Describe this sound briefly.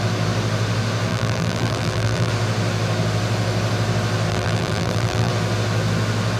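Electric arc welding: a steady arc hiss over a loud, constant buzzing hum.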